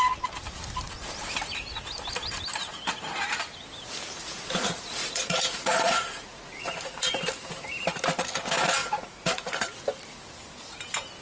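Metal cookware clinking and clanking as a cook pot and its lid are handled and set onto a folding metal twig stove: a string of sharp knocks with a brief ring, the loudest about halfway through. Faint birdsong early on.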